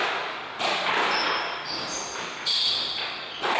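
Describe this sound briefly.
Squash rally.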